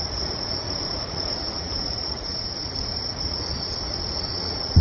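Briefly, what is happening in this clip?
Crickets chirring steadily in a high, even drone, with a few short low thumps.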